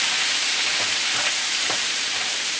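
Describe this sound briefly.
Sliced Brussels sprouts sizzling in hot bacon grease in a frying pan, with light knocks and scrapes as they are stirred with a spatula.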